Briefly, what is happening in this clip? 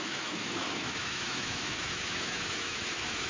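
High-pressure washer spraying water onto a mud-caked scooter, a steady hiss.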